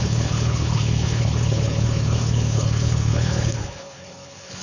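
Kawasaki motorcycle engine idling with a steady low hum, then switched off about four seconds in, the sound cutting out abruptly.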